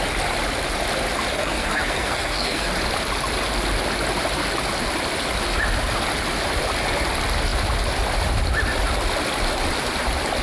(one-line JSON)
{"title": "西勢溪, 清泉里 Jinshan District - Bird and Stream", "date": "2012-07-11 07:35:00", "description": "Bird and Stream\nZoom H4n+Rode NT4(soundmap 20120711-20 )", "latitude": "25.23", "longitude": "121.62", "altitude": "16", "timezone": "Asia/Taipei"}